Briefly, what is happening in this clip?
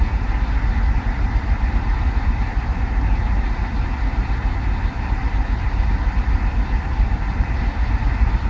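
A steady low rumble with a faint constant hum above it, unchanging throughout.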